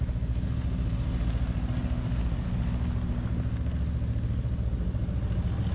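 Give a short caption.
Ski-Doo snowmobile engine running under way, with the rush of track and wind noise.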